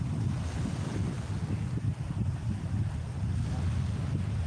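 Wind blowing across the microphone over the steady wash of small sea waves in the shallows.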